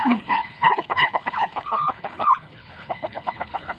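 Backyard chickens clucking: many short, overlapping clucks and calls, with a quick run of clucks in the second half.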